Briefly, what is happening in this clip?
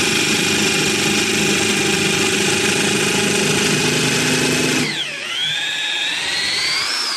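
Electric drill spinning a wooden stick as it is forced through a blade cutter in a wooden block, shaving it into a round dowel. The drill spins up with a rising whine and runs steadily with a high whine over a noisy shaving sound.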